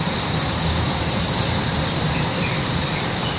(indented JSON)
{
  "title": "水上巷, 南投桃米里, Taiwan - Early morning",
  "date": "2016-06-08 05:06:00",
  "description": "Early morning, Bird sounds, Insect sounds\nZoom H2n MS+XY",
  "latitude": "23.94",
  "longitude": "120.92",
  "altitude": "476",
  "timezone": "Asia/Taipei"
}